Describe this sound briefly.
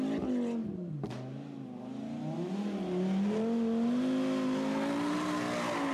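Rally cars driven flat out one after another, among them an Audi quattro with its turbocharged five-cylinder: engines revving hard and loud, pitch climbing and falling again and again through gear changes and lifts, with sharp drops in pitch as cars sweep past. Tyres scrabble and skid on the loose surface.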